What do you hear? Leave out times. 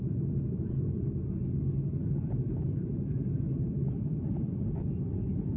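Steady cabin noise of a Boeing 737-800 in flight, heard from a window seat: the deep, even drone of its CFM56 turbofan engines and the rush of air along the fuselage, unchanging throughout.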